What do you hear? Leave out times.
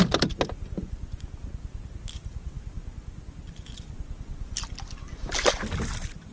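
Water sloshing and splashing against a kayak while a caught redfish and tackle are handled.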